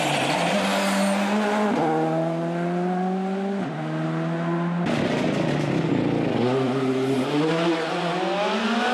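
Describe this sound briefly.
Rally car engines revving hard, the pitch climbing and dropping again and again as they shift up through the gears, over several separate passes.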